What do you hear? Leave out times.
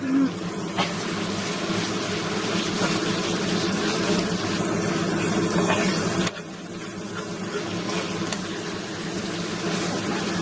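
Sambal terasi (chili and shrimp-paste sauce) frying in oil in a pan, a dense, steady sizzle and crackle with a low hum underneath.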